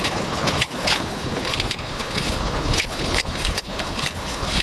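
Knife striking a cutting board in irregular, sharp knocks as fruit is cut, over a steady hum of street traffic.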